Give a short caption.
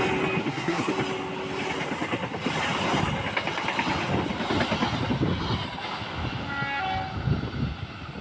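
Diesel-hauled passenger train approaching and passing close by.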